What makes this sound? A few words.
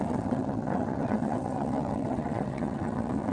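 RC airplane propeller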